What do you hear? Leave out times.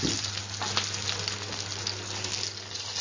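Oil sizzling under egg-dipped potato tikkis shallow-frying on an iron tawa, swelling and easing as they are turned. A few sharp taps of the spatula against the griddle sound as the patties are flipped.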